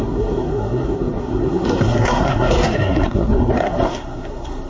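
Car collision picked up by a dashcam inside the car. Steady road noise, then about two seconds in a sudden crash, followed by about two seconds of crunching and scraping metal before it settles to a quieter noise.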